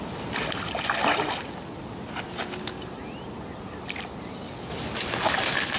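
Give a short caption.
A small pike splashing and thrashing as it is brought to a landing net and netted.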